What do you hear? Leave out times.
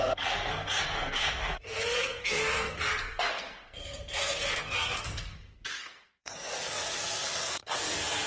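Power drill boring holes through elk antler handle scales, in short runs that start and stop abruptly, its whine wavering as the bit bites into the antler.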